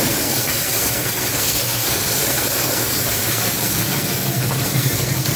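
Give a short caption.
Merryweather self-contained steam fire pump running under load.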